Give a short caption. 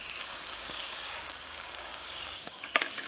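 Forest ambience.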